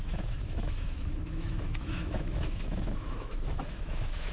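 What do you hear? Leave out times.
Wind buffeting the microphone in a steady heavy rumble while a hardtail mountain bike is ridden along a trail, with frequent clicks and rattles from the bike throughout.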